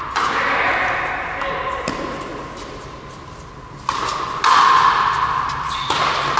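Frontenis rally: the ball struck by stringed rackets and smacking off the front wall, about six sharp hits, some in quick pairs, each ringing on in the court's echo.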